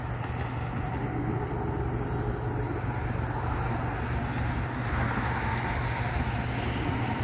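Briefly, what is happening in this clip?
Rural outdoor ambience: insects droning steadily at a high pitch.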